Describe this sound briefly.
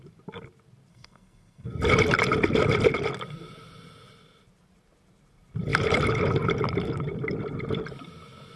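Scuba diver breathing through a regulator underwater.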